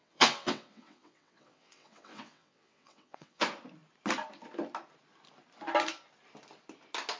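Plastic water bottles knocking down onto a hard surface as they are flipped, landed or toppled: a string of sharp, separate thuds, about seven spread over the seconds, some in quick pairs.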